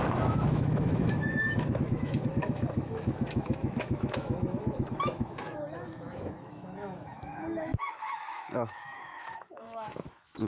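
Motor scooter engine running, its beat slowing into spaced-out pulses as the scooter coasts down, with roosters crowing. The engine sound cuts off abruptly about eight seconds in.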